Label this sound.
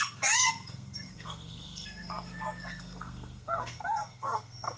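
puppies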